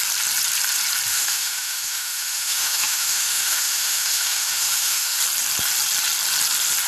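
Sliced onions sizzling steadily in hot ghee and sesame oil in an aluminium pressure cooker pan, frying lightly. A wooden spatula stirs them near the end.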